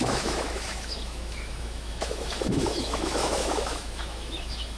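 Water splashing in two bouts, one right at the start and a longer one from about two to four seconds in with a thump near its peak: a hooked grass carp thrashing at the surface during the fight.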